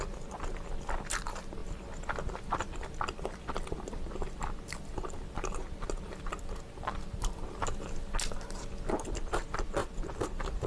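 Close-miked mouth sounds of a person eating: continuous irregular wet clicks and smacks of chewing and biting, with some crisper crunches.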